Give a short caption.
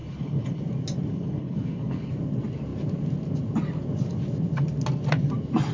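Cabin noise inside an ICE 4 high-speed train car on the move.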